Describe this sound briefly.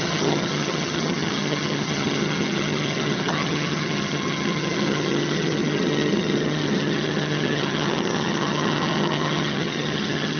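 Sport motorcycle engine running at low speed, its pitch rising and falling gently a few times as the throttle changes, with wind noise over the microphone.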